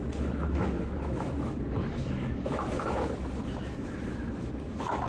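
Clear plastic bag with plastic ice pop moulds inside rustling and crinkling as it is handled, in irregular crackles that are busiest about three seconds in and again near the end.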